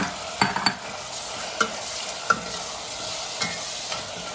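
Marinated beef chunks sizzling in hot butter and oil in a stainless steel pot over high heat as they are stirred, with a spoon knocking against the pot several times.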